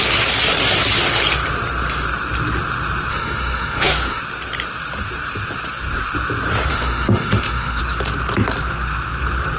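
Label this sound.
game tiles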